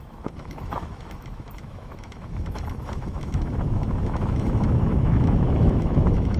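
Mountain bike rolling fast down a rough, leaf-strewn dirt trail: tyres over leaves and roots, with the bike rattling and knocking irregularly. Wind rush on the microphone swells to its loudest in the second half.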